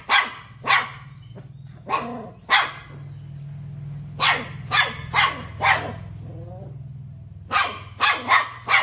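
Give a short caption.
Puppies yapping at a mouse caught in a wire cage trap: short, sharp, high-pitched barks in three quick runs of several yaps each.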